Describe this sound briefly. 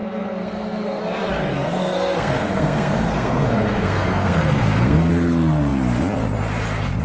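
Rally car engine at full throttle, rising and falling in pitch as the driver shifts gears and lifts off through corners.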